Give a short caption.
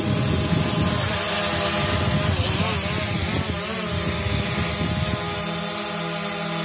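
DJI Mavic quadcopter's propellers buzzing loudly while it hovers close by, a steady whine of several tones wavering slightly in pitch.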